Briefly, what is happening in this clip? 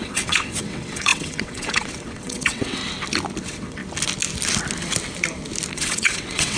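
Close-up chewing and mouth sounds of a person eating a rice burger by the spoonful. Many small sharp clicks and wet smacks follow one another irregularly, with a few louder bursts.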